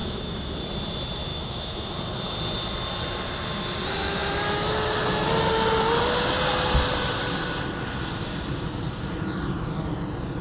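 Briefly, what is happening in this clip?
Electric ducted fan of a 90 mm Sky Sword RC jet whining as it spools up for the takeoff run.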